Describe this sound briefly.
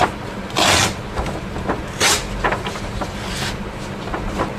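Art supplies and a large sheet of paper handled on a tabletop.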